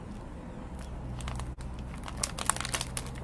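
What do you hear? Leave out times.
Plastic snack pouch crinkling and crackling as it is held and turned over in the hands, in irregular bursts of small crackles.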